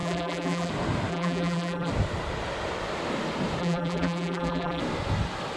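A tall waterfall plunging into a rocky pool: a loud, steady rush of falling water.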